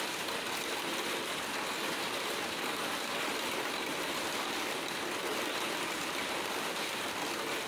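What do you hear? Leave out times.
Hard rain pattering on a skylight window, a steady, dense patter of countless drops striking the pane without let-up.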